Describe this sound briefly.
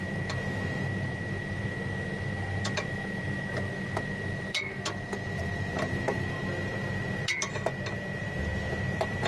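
Scattered light metal clicks and clinks from a metal hand tool working at a pipe fitting on an air-conditioner compressor. Under them runs a steady low hum with a thin steady high tone.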